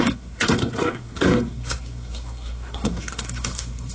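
A few sharp clicks and crackles of stiff clear plastic packaging for Heroclix figures being handled, the loudest about one and a half seconds in, over a low steady hum.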